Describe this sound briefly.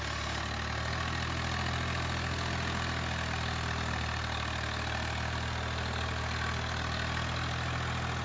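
Swaraj 744 FE tractor's three-cylinder diesel engine running steadily under load as it pulls a loaded trailer through deep mud.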